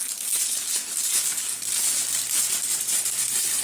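Thin clear plastic packaging bag crinkling irregularly as it is handled and pulled open.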